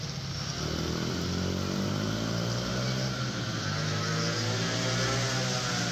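Small engines of youth 50/90cc quads running on the track, revving up and easing off so the pitch rises and falls. The sound gets louder about half a second in.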